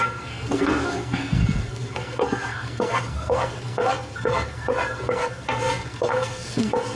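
Wooden spatula scraping masala out of a tilted nonstick frying pan into a steel saucepan of noodles: sharp knocks on the metal pans about twice a second, each with a short ring, between bouts of scraping.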